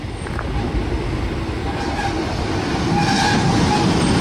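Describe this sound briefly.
Diesel multiple unit passenger train running into the platform and braking to a stop.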